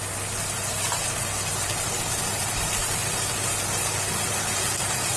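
Onion, capsicum and sauces sizzling steadily in a hot wok, a soft even hiss.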